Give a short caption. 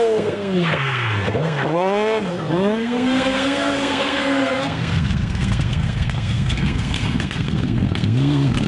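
Rally car engines revving hard, their pitch climbing and dropping again and again with gear changes and throttle lifts.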